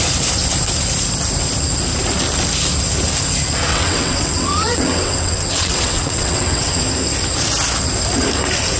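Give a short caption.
Forest ambience: a steady high insect drone over a low rumble.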